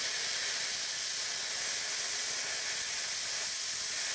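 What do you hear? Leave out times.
Plasma cutter set to 50 amps cutting half-inch steel plate.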